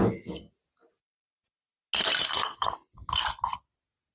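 Metal-on-metal clanks and clinks as a Briggs & Stratton overhead-valve cylinder head is worked against a socket on a steel-topped workbench: one knock at the start, then a quick cluster of sharp clinks with brief ringing about two seconds in, and a few more a second later.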